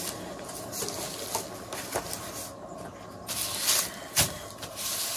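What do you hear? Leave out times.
A painted canvas spinning on a turntable and being slowed and stopped by hand: a few short knocks and bumps.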